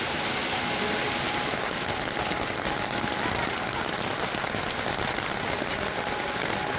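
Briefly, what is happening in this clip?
Heavy rain falling steadily.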